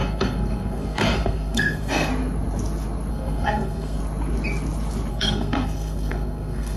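Spoons and dishes clinking and knocking at a meal, with one sharp knock about a second in and scattered lighter taps after it.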